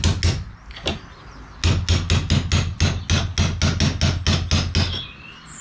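Small hammer tapping a steel drift rod to drive the cross pin out of a Mini A-Series differential housing held in a vice, metal on metal: a quick run of about five taps, a pause, then about fifteen steady taps at roughly five a second, and one last tap near the end.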